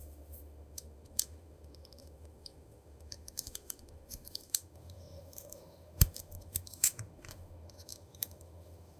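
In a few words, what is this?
soap cutting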